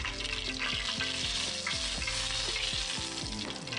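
Tilapia frying in hot oil in a pan, a steady sizzle.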